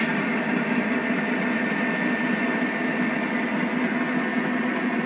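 Model railroad freight train running past at steady speed: an even mechanical running sound with a constant high whine.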